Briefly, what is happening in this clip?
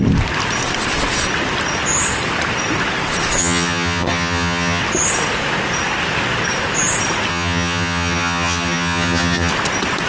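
Outdoor ambience.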